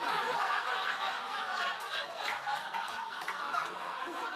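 A roomful of guests laughing together at a joke, many voices laughing loudly at once.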